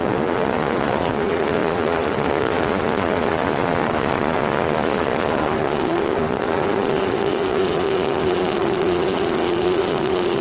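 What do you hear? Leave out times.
A 2007 Honda CBR600RR's inline-four engine running at high revs under race throttle.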